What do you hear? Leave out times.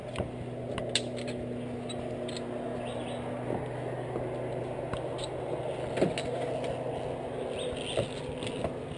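Scattered metal clicks and clinks of zipline hardware, the trolley and carabiners being handled and clipped onto the steel cable, over a steady low hum.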